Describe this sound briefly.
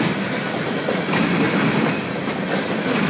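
Empty coal hopper cars rolling past close by: the steady rumble of the train's wheels on the rails.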